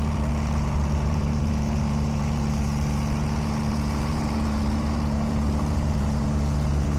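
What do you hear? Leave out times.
Farm tractor's diesel engine running hard at a steady pitch under full load, pulling a weight sled.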